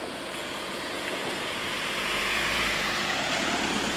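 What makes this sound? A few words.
car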